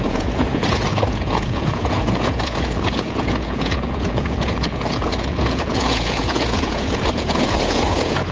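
Mountain bike ridden over a rough dirt trail: tyres rumbling and crunching on the ground, with constant small knocks and rattles from the bike over the bumps. The hiss of tyres and wind on the action camera grows louder from about five and a half seconds in until near the end.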